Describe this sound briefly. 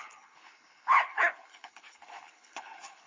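A dog barking.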